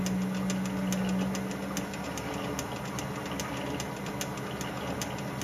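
Metal lathe running with a brass bearing blank turning in the chuck as a 5/16-inch reamer is fed into its bore: a steady motor hum with a regular light ticking. The strongest tone of the hum fades about two seconds in.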